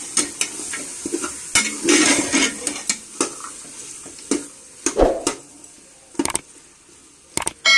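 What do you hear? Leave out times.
Beef keema and peas sizzling in ghee in a pressure-cooker pot while a steel slotted spoon stirs, scraping and clinking against the metal.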